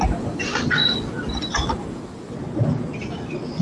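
Scattered creaks and clicks, with a heavier low thump near the end.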